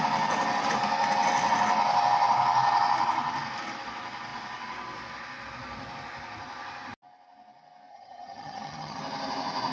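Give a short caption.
HO-scale model train running on the layout: the locomotive's electric motor whirs steadily and the wheels tick over the rail joints and turnouts as it pulls its track cleaning cars.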